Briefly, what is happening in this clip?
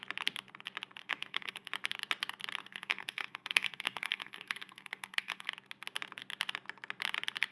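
Fast typing on a Zoom65 EE V2 mechanical keyboard with factory-lubed Rama Duck switches, a carbon-fibre plate, full foam and Domikey WoB keycaps: a dense, steady run of key clicks.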